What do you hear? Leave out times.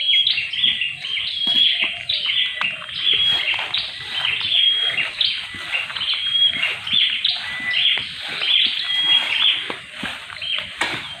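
Birds chirping continuously in short, repeated high notes.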